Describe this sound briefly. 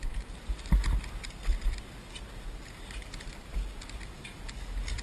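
Footsteps on a dirt track with the clink and rattle of carried tactical gear, over a low rumble of wind on the microphone; a few louder thumps.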